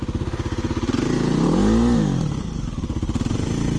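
Kawasaki KLX single-cylinder four-stroke dirt bike engine idling with an even putter. It is revved once, rising and falling back to idle over about a second and a half, with the peak near the middle.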